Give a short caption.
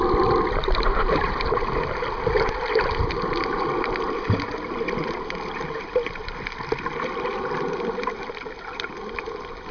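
Muffled underwater sound picked up by a camera in its housing while snorkeling: water sloshing and gurgling around it, swelling and easing.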